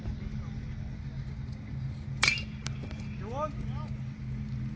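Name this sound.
baseball bat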